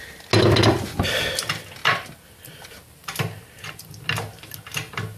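Freshly greased and reassembled floor gear-shifter of a Ford XC Falcon being moved by hand through its gates: a loud clunk about half a second in, then a series of lighter metallic clicks and knocks about once a second as the lever drops into each gear.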